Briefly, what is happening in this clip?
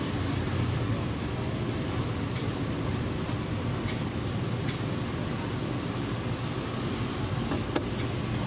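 Steady low rumble and hiss of background noise, with a few faint light clicks.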